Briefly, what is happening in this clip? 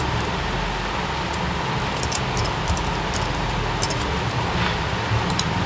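Typing on a computer keyboard: an irregular run of light key clicks over a steady background hiss.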